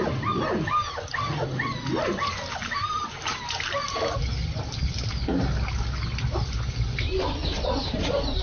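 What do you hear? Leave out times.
Domestic animals calling.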